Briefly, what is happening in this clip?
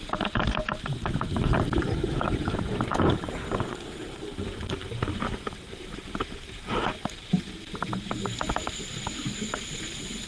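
Scuba diving heard underwater.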